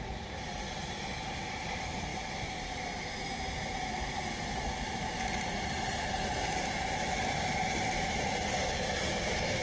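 BR Standard Class 5 4-6-0 steam locomotive running into the station, a steady hissing and running noise that grows gradually louder as it approaches.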